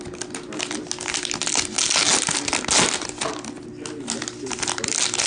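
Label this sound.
card pack wrapper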